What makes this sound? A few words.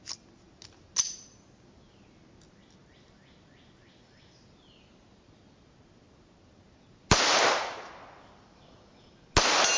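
pistol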